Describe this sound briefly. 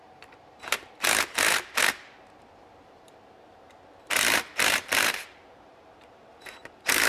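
DeWalt 20V cordless impact driver snugging down the cover bolts on a PTO case in short trigger pulls.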